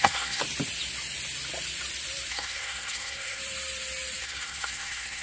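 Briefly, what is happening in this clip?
Outdoor insect chorus: a steady, high-pitched drone that holds unbroken.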